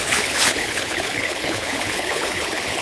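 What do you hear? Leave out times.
Small woodland stream running over rocks, a steady rush of water.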